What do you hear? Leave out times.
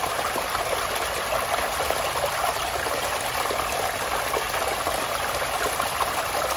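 Water of a tiny spring trickling and splashing down a narrow rock channel, a steady, unbroken rush of small running water.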